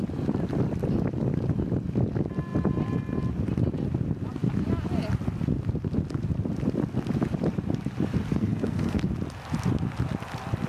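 Wind buffeting the camera microphone, a steady rumbling noise throughout. A short, faint tone sounds about two seconds in.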